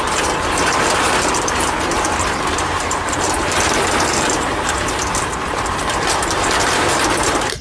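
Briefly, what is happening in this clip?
Small electric motor of a home-made toy concrete mixer spinning its can drum, which is churning a cement-and-water mix.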